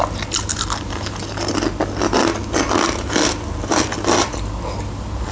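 Close-up chewing of crunchy dried bread croutons (sukhariki): a run of sharp crunches that dies down near the end.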